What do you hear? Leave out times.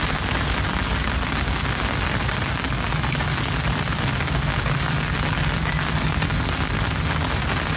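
Steady rain falling, an even hiss with many scattered drops ticking.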